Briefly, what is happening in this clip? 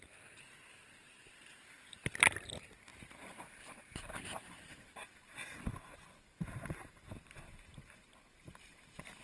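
Irregular splashing, knocks and scuffs of a person wading out of shallow water and stepping over stones and tree roots, heard through a body-worn action camera that bumps with each move. A few sharp knocks stand out.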